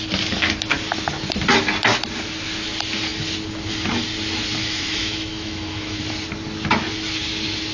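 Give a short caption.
Treadmill running: a steady motor hum and belt hiss.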